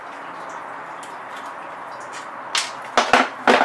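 Grundfos UP-15 circulator pump being pulled apart by hand, its motor and impeller section coming off the pump housing: about four sharp knocks and clunks in the last second and a half, after a stretch of faint background hiss.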